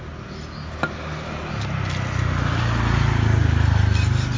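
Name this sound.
scraping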